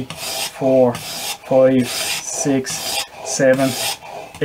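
Plane blade clamped in a Veritas Mk II honing guide being pushed back and forth on a wet water stone, a rhythmic rasping rub about once a second as the cambered edge is honed.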